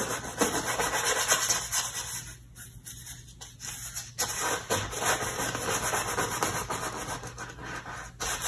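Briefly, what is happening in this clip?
Paintbrush working oil paint across a canvas: a dry, scratchy rubbing of bristles in stretches of strokes, broken by a few short pauses.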